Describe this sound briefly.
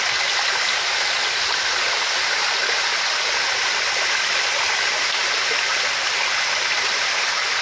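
Steady rush and splash of a small waterfall spilling down over rocks.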